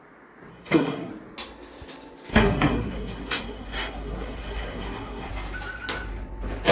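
Lift doors being worked: knocks from the hinged landing door about a half and two seconds in, then a few button clicks. Near the end the car's sliding doors close with a thud. A steady low hum runs from about two seconds in.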